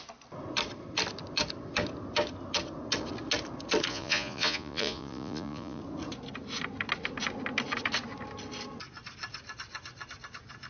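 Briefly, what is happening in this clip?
A wide-bladed chopping knife striking a thin bamboo pole, trimming it into a fishing rod.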